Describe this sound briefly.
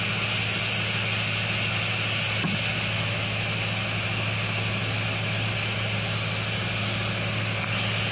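Boat engines running steadily under way, a constant low drone, with the rush of water and wind over it.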